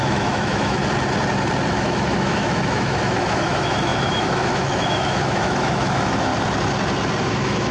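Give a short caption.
Heavy road milling machine's diesel engine running steadily under load, heard from on its engine deck right beside the exhaust stack as the machine drives along.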